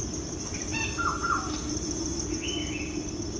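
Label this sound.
bird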